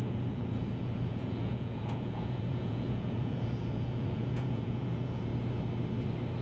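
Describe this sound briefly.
Cabin running noise of a Taiwan High Speed Rail 700T train at speed: a steady drone with a strong low hum.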